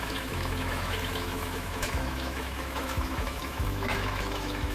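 Block of tofu deep-frying in oil on medium-high heat in a stainless steel pan, a steady crackling sizzle. About four seconds in, a spatula knocks once against the pan.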